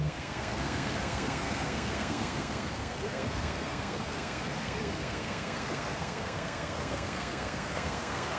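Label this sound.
fountain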